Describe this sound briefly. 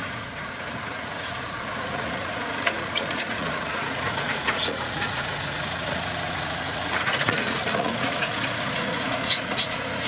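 Tractor diesel engine running steadily under load while pulling a disc plough through dry, cloddy soil, with scattered clanks and knocks from the plough and clods.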